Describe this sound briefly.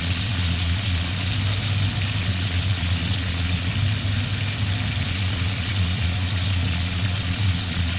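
Steaks frying in butter in a hot cast-iron skillet, a steady sizzle over a constant low hum.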